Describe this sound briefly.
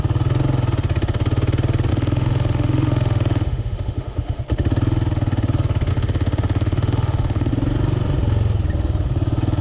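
Kawasaki KLR 650's single-cylinder four-stroke engine running at low speed on a rough dirt track, the throttle easing off and opening again a few times.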